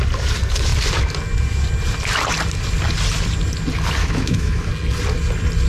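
Water sloshing and splashing in a few short bursts, the strongest about two seconds in, over a steady low rumble.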